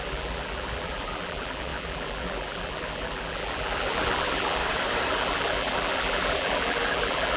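Steady rushing of the 30-metre Hotnitsa waterfall pouring into its pool, swelling louder about halfway through.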